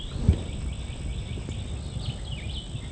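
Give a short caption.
Outdoor morning wildlife sounds.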